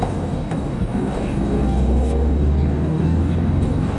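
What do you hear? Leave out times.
Air-cooled flat-four engine of a 1977 Volkswagen campervan idling steadily, heard from inside the cab.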